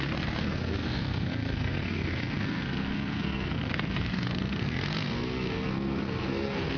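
Several ATV engines running and revving as the four-wheelers ride through shallow muddy water, their pitch rising and falling, over a steady hiss. A second, higher engine note joins about five seconds in.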